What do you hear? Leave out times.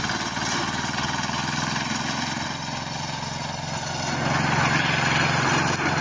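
Engine of a self-propelled reaper binder running steadily under load as it cuts wheat.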